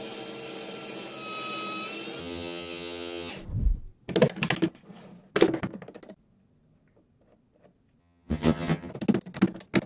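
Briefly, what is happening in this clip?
Lego Technic pieces clicking and snapping together in quick runs of sharp clicks.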